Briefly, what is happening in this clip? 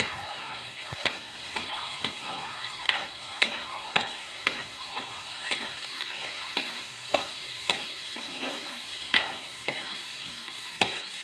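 Garlic and onion sizzling as they sauté in hot oil in a wok, with a metal ladle clinking and scraping against the wok in irregular strokes as they are stirred.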